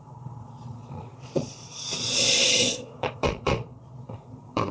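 A stirring spoon clicking and knocking against the sides of a plastic jug of lye solution, five light knocks with three in quick succession, and a soft hiss lasting about a second in the middle.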